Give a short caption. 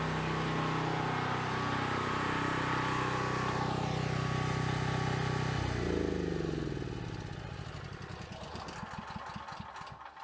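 5500-watt Cat portable generator's engine running steadily.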